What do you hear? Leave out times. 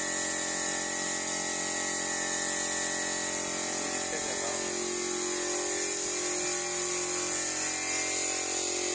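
Small portable piston air compressor running steadily with a pitched motor hum, with air hissing from the spray gun as it sprays PU polish onto a wooden door.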